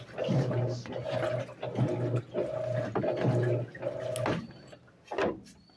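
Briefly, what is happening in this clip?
Electrolux LAC 12 top-loading washing machine agitating.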